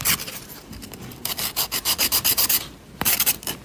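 Hand nail file rasping over a gel nail in quick short strokes, in runs with a brief pause, filing down the thickness of the gel.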